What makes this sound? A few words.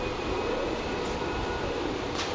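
fan noise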